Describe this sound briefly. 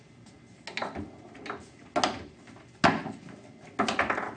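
Foosball table in fast play: sharp, irregular knocks as the ball is struck by the player figures and slams into the walls and rods, about eight in all.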